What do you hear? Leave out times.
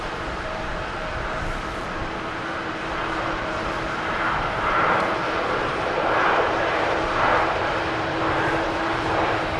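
Boeing 737-700 airliner's CFM56 turbofan engines at take-off thrust.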